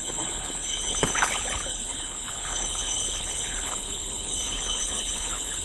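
Steady high-pitched trilling of insects, with a few faint clicks and rustles about a second in.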